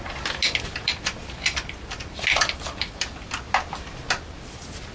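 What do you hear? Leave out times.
Hand tools working on a camshaft sprocket bolt, with one spanner holding the camshaft steady while the bolt is tightened: scattered sharp metallic clicks and clinks.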